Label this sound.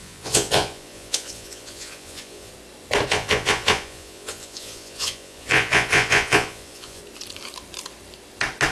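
tin can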